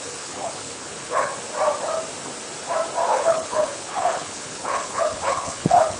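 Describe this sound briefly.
Animal calls.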